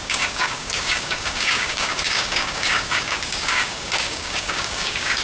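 Savannah cat pawing at a door, his claws making a faint, irregular run of small clicks and scrapes against the panel.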